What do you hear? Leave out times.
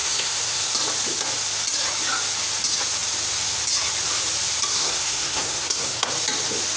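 Mixed vegetables sizzling as they stir-fry in a metal karahi, turned with a slotted metal spatula that scrapes and clinks against the pan now and then.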